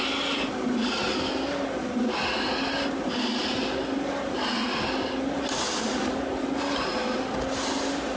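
Hard breathing through a firefighter's full-face breathing-apparatus mask: a hissing breath about every second, from the exertion of a long stair climb. A steady low hum runs underneath.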